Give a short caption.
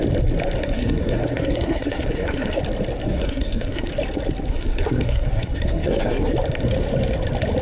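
Water sloshing and gurgling around a camera held under water, muffled and steady, with scattered small clicks and knocks.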